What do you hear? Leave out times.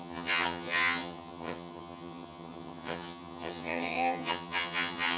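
Metal spoon stirring cabbage in a stainless steel pot, clanking against the pot's sides again and again.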